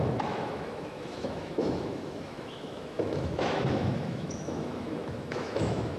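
Several irregular thuds and slaps of punches and kicks landing on bodies and gis, mixed with bare feet stamping on a wooden floor during full-contact kempo sparring, each hit echoing in a large hall.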